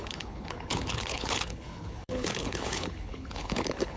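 Crinkling and rustling of plastic food packaging: a bag of pasta, then a bag of granola, handled in the hand. The sound breaks off briefly about two seconds in.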